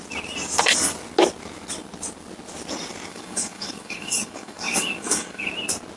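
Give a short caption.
Garden hose being pulled and handled over grass.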